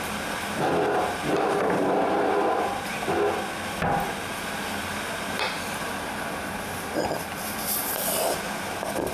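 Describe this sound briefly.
Irregular knocks and scrapes of kitchen prep: garlic being crushed in a stone mortar (cobek), with the taps of a knife on a cutting board.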